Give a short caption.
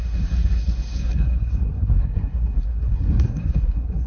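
Minivan rolling slowly over a rough dirt road, heard from inside the cabin: a steady low rumble of engine and tyres, with a few small clicks and rattles.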